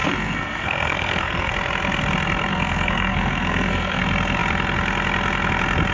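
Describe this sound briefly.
Diesel engine of an older backhoe loader running steadily.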